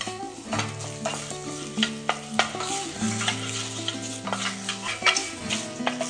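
Wooden spoon stirring cod tripe as it fries with chorizo and ham in oil in a stainless steel saucepan, with repeated sharp knocks of the spoon against the pan. Steady held tones sound underneath.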